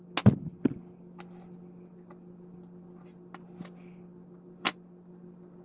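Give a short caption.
Scattered sharp clicks and taps of needle-nose pliers, wire and a plastic model engine being handled on a workbench.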